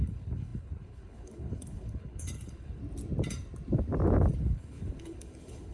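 Amazon parrot feeding from a coconut-shell bowl: light clicks and clinks of beak and food against the shell. Two low rumbling bumps, one just after the start and a longer one around three and a half to four and a half seconds in, are the loudest sounds.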